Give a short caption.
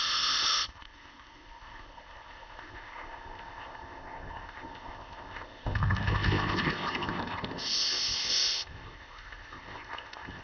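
Scuba diver breathing through a regulator underwater.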